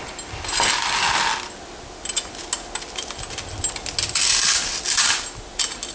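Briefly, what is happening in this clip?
A large kitchen knife trimming the crusts off a toasted sandwich.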